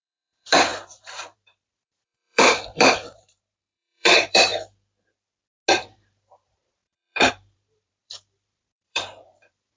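A kitchen knife cutting raw thick pork ribs into pieces on a ceramic plate: about ten sharp knocks and clinks as the blade strikes through to the plate, irregularly spaced and some in quick pairs.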